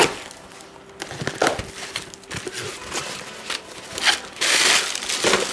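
A cardboard box being opened and its packaging handled: irregular tearing and crinkling, with a sharp knock about one and a half seconds in.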